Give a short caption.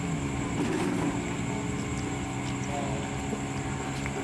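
Steady low hum of a diesel train idling at the station platform.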